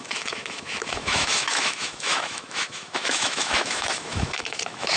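Irregular light clicks and taps of mesh-backed glass mosaic pieces being handled and set down on a tile backer board, with a quick cluster of clicks about four to five seconds in.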